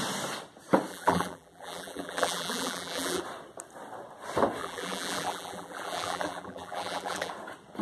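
A printed retail box sliding out of a long cardboard shipping box: cardboard scraping and rubbing on cardboard, with a few knocks as the boxes are tipped and set down.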